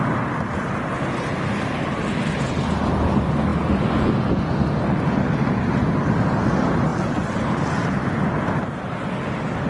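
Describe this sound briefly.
Steady noise of a long freight train of tank cars rolling along the tracks, with wind on the microphone.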